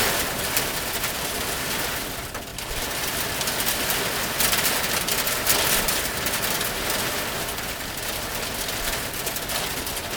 Mangerton Road, Muckross - hailstones and waterdroplets on a van roof
Recorded with a Zoom H4 inside a van. Begins with a shower of hailstone hitting the roof followed by the falling of the accumulated droplets from the tree above the vehicle. Slight hum from recorder due to age.
Co. Kerry, Ireland, 25 January 2018, 13:00